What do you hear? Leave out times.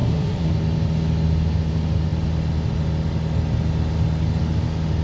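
Light aircraft's engine and propeller droning steadily in flight, heard inside the cabin: an even, deep hum with no change in pitch or loudness.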